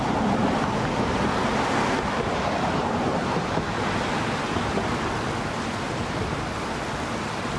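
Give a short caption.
Steady rushing of fast-flowing floodwater in the swollen Fitzroy River, mixed with wind buffeting the microphone, rising and falling gently.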